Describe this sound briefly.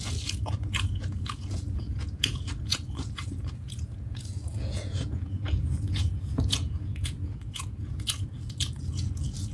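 Close-up sounds of a person eating rice and egg curry by hand: wet chewing and mouth smacks, crunches from raw cucumber slices, and fingers mixing rice on a steel plate, over a steady low hum.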